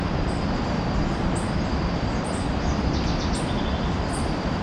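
Outdoor ambience: a steady background hiss with short, faint, high bird chirps about once a second and a thin, steady, high-pitched tone.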